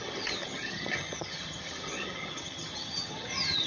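Forest birds chirping and whistling over a steady high-pitched insect hum, with a long falling whistle near the end. A sharp click about half a second in is the loudest moment, and a few weaker clicks follow about a second in.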